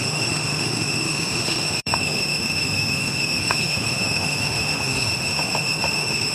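Steady insect chorus, a shrill drone held on one pitch with a faint low hum beneath. It drops out for an instant about two seconds in.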